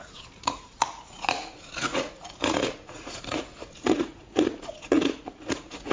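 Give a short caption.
Thin sheets of ice being bitten and chewed.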